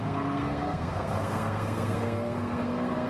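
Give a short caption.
Turbocharged drag car's engine at full throttle down the strip.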